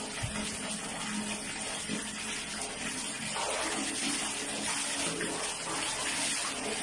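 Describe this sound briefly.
Water running and splashing on a tiled floor.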